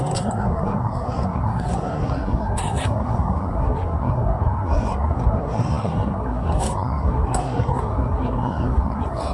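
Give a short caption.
Outdoor background noise: a steady low rumble with scattered faint clicks and rustles.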